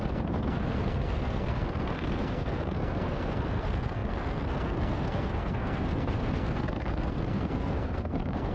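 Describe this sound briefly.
Wind rushing over the microphone of a camera mounted on a Honda motorcycle, with the bike's engine and road noise running steadily underneath at city riding speed.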